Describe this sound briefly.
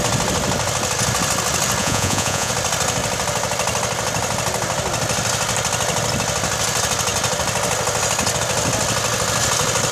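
Two-wheel tractor engine running steadily under load while pulling a disc-and-ripper implement through the soil, with no sign of labouring.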